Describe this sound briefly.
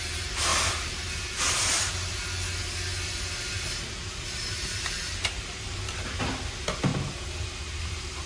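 Steady workshop hiss and faint hum, with scattered clicks and knocks as brackets and covers are handled and unclipped in a car's engine bay.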